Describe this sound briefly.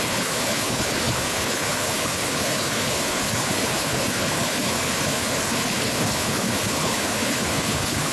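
Waterfall pouring onto rock and into its plunge pool: a steady, unbroken rush of falling water.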